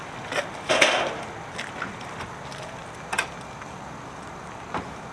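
An exterior door knocking and scraping against an enclosed cargo trailer as it is tipped and slid in. There are several separate knocks; the loudest, about a second in, is followed by a short scrape.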